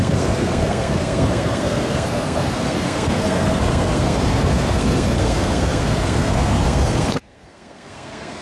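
Wind buffeting the microphone: a dense rushing noise, heaviest in the low end, that cuts off abruptly near the end to a much quieter hiss that slowly grows.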